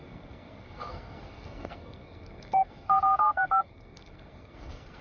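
Touch-tone phone keypad dialing: one short DTMF beep about two and a half seconds in, then a quick run of about five more, each a short two-note tone.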